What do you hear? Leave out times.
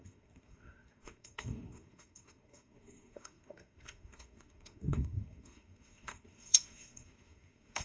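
Bonsai scissors snipping, a scattering of short sharp snips and clicks at irregular intervals, with one dull thump late on.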